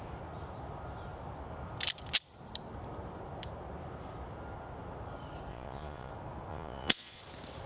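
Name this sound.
pistol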